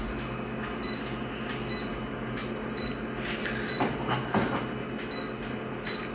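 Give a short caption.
Short high key beeps from a photocopier's touchscreen panel, one for each tap, about nine in all at uneven intervals. A steady low hum runs underneath.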